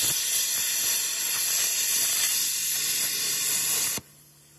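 Cutting torch hissing steadily as its flame cuts into a heavy steel excavator part; the hiss stops suddenly about four seconds in.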